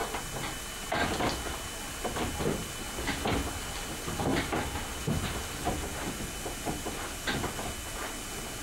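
Soft, irregular clicks and knocks from a potter's wheel turning and hands working a wet clay pot on it, about a dozen light taps with no steady rhythm.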